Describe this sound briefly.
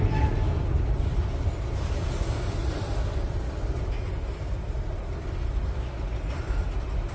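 Freight train of covered hopper cars rolling past close by: a steady low rumble of wheels on rail.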